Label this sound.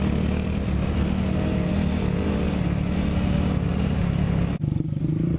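motorcycle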